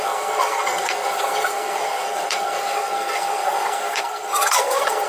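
Large kitchen knife cutting a glazed berry tart into wedges: scattered sharp clicks as the blade presses through the pastry crust onto the cardboard cake board, the loudest about four and a half seconds in. A steady hum runs underneath.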